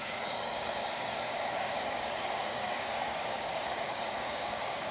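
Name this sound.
heat gun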